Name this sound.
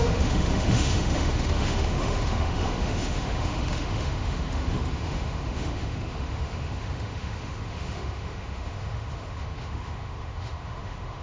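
diesel locomotive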